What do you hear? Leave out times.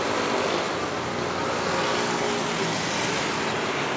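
Cessna Citation business jet's turbofan engines at takeoff power during the takeoff roll and liftoff, heard as a steady roar with a faint high whine.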